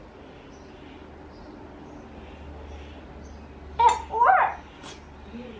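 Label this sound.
spoon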